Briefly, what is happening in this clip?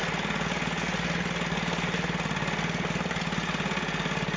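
A 1970 Western Auto 5 hp two-stroke outboard motor running steadily in a test barrel of water. Its carburetor float and needle have just been adjusted to cure a fuel problem, and it runs evenly without cutting in and out.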